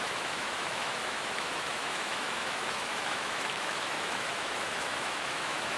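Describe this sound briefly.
Steady rain falling on leaves, an even hiss with now and then a single louder drop.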